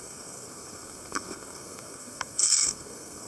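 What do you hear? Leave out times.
Underwater recording in a cave with a faint steady hiss. Irregular short, hissy scraping sounds break through it, with a few sharp clicks.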